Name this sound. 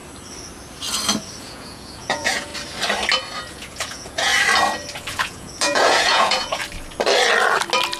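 stirring wok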